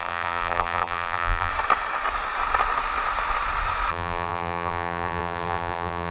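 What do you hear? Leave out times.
Gas fire-lighter burner, fed by a hose from a blue LPG cylinder, burning with a steady rushing hiss under logs in a steel fire basket.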